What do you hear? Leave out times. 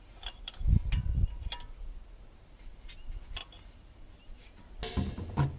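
Hand tools being handled: a combination wrench picked up and worked onto an exhaust oxygen sensor, giving faint scattered metal clicks and taps.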